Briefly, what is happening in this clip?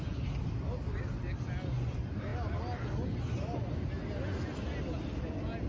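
Double-stack container train cars rolling past close by, a loud, steady low rumble of wheels on rail. Short high squeaks are scattered over it.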